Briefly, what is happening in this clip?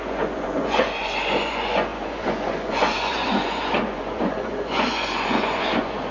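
Steam locomotive working slowly past.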